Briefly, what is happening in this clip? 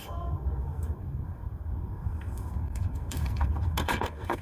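Handling noise from the sheet-metal casing of a portable gas burner.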